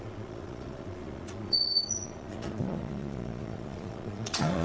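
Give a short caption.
Electric pasta extruder running steadily, a constant mechanical hum with a steady tone, as its rotating cutter slices shell pasta off the die.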